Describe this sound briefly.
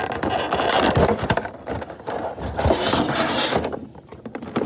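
Hands handling a toy figure in a clear plastic blister tray: irregular scrapes and a few sharp knocks of plastic.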